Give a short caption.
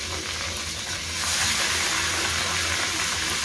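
Batter-and-oat-coated bread pieces deep-frying in hot oil, a steady sizzle.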